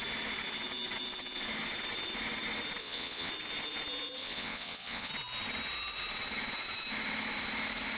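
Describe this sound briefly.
Detroit Diesel Series 60 inline-six turbodiesel running at full throttle on an engine dyno under steadily rising load, its speed easing just above 2,100 rpm. A high turbocharger whine rises slowly in pitch as boost builds, over the loud, steady engine noise.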